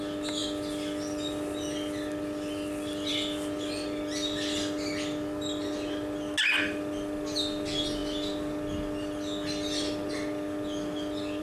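Two young cockatiels, about two months old, chirping softly on and off, with one much louder, sharp burst about six and a half seconds in. A steady low hum runs underneath.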